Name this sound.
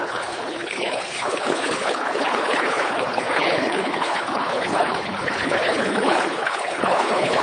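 fish splashing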